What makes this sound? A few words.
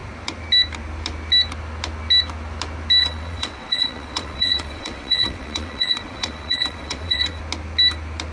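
UPS beep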